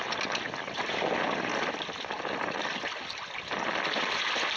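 Water rushing along the hulls of a sailing double canoe, the noise swelling and easing, with a dip about three seconds in.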